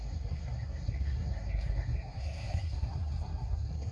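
Forest ambience: a steady high insect drone with a bird giving a quick run of short chirps in the first two seconds, all over a constant low rumble.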